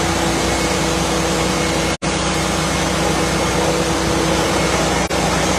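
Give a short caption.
Portable band sawmill running: a steady, loud engine-and-saw drone.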